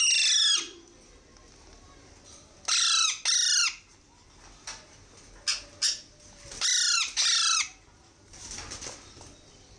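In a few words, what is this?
parrot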